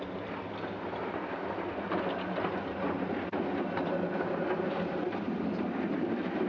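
Antwerp PCC tram running along street track, a steady rumble with faint clicking of the wheels on the rails.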